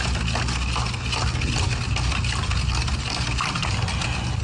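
Baking soda being stirred into water in a plastic cup: small irregular clicks and scrapes of the stirring spoon against the cup, with liquid swishing. A low steady hum runs underneath.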